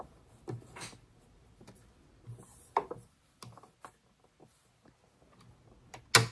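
Soft fabric rustling and scattered small clicks and knocks as cotton patchwork pieces are handled and positioned under a sewing machine's presser foot, with one sharper knock near the end. The sewing machine starts running right at the very end.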